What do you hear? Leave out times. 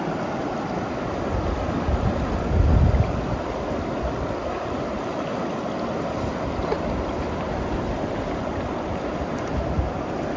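Shallow river rushing steadily over a rocky, stony bed.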